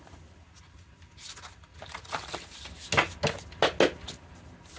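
Cards being handled: quiet paper rustling, then a few sharp card clicks and taps a little past three seconds in and again around four seconds.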